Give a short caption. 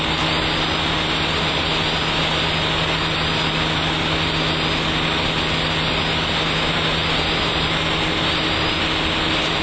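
Steady in-flight cockpit noise of a Mazda rotary-engined Dyke Delta, heard through the aircraft's intercom: a loud, even rushing hiss with a steady low hum.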